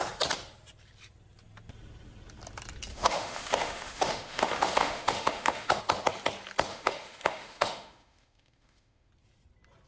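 Car tyre rolling over and crushing brittle objects: a few sharp cracks, then a fast run of snapping and crunching, about four cracks a second, over the car's low engine rumble, stopping suddenly about seven and a half seconds in.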